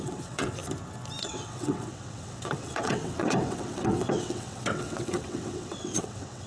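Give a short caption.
Hand ratchet with an 8 mm socket clicking in quick runs as it backs out the bolts holding a Subaru fuel pump in the tank, with sharp clinks of metal parts in between.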